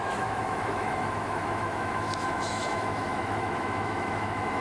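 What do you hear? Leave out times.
South Shore Freight diesel-electric locomotive engine idling, a steady low throb with a constant whine over it.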